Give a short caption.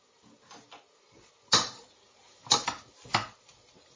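Metal potato masher knocking against a metal saucepan while mashing boiled potatoes: a handful of sharp knocks at irregular intervals.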